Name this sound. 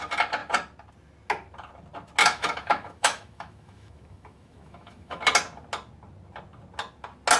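wrench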